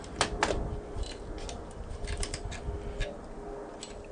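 Small metal tools clicking and scraping against a circuit board and a ceramic chip as screwdrivers prise the chip free: two sharp clicks about half a second in, then lighter scattered clicks.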